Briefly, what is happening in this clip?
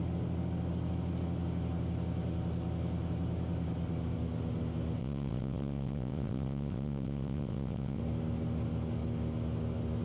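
Cessna Skymaster 337's push-pull twin piston engines and propellers running steadily on final approach, heard from inside the cockpit as a loud, even drone.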